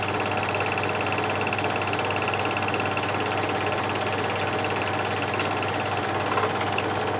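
Home-movie film projector running: a rapid, even mechanical clatter of the film transport with a steady high whine, and a few small clicks near the end.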